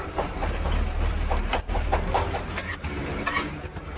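Egg sizzling in a nonstick frying pan while a metal spatula scrapes under and folds the omelette, with a sharp tap of the spatula on the pan about two seconds in.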